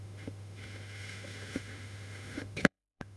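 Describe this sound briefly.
Light rustling and scraping from handling a clear plastic food container, with a few faint clicks over a steady low hum.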